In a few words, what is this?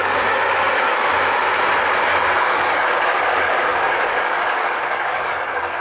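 train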